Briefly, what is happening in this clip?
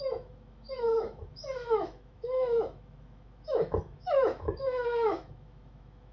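A dog whining: about a dozen short, high whines, most sliding down in pitch, in loose groups.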